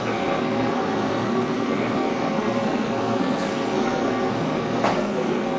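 Robotic machine-tending cell of a Fanuc R2000 robot and a CNC lathe: a steady machinery hum with several held motor tones, two short whines rising and falling in pitch in the first half, and two sharp clicks about three and a half and four and a half seconds in.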